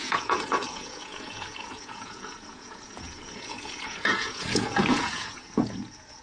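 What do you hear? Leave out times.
Long-handled ladle stirring beef and potatoes in ghee inside a metal cooking pot (degchi), knocking against the pot's side at irregular intervals with a few sharp clacks, over a faint hiss of frying.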